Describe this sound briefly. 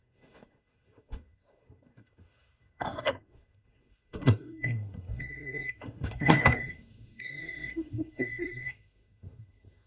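Microwave oven beeping.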